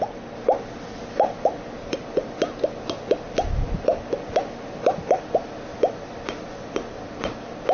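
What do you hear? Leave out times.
Mouth clicks and pops made right at a microphone.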